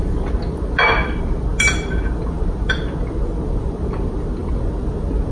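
Cutlery clinking against a plate a few times while eating, the first clink, about a second in, the loudest and ringing briefly.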